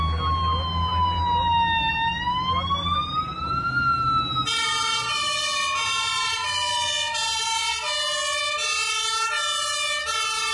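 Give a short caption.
Fire engine siren wailing, its pitch slowly rising and falling, over the truck's engine rumble.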